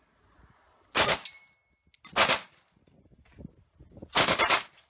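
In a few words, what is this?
rifle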